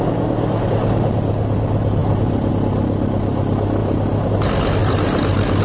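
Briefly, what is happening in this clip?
De Havilland Dragon Rapide's six-cylinder inline piston engines running at low power with propellers turning, heard from inside the cabin while the biplane taxis on grass.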